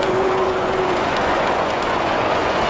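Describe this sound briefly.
LGB G-scale model train rolling along the track, a steady running noise with faint light clicks.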